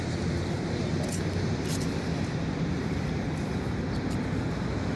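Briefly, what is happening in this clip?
Steady low hum of distant engines.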